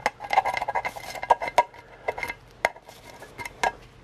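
P-38 can opener working around the rim of an old C-ration can, a quick run of sharp metallic clicks and scrapes with a brief ring from the can, growing sparse near the end.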